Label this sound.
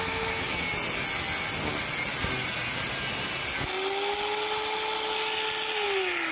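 angle grinder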